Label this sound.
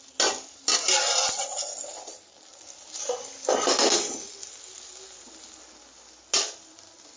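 spatula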